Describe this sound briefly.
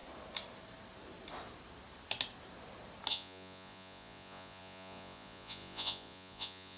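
Computer mouse clicking: scattered sharp clicks, several in quick pairs, about fifteen in all, over a faint steady high-pitched whine.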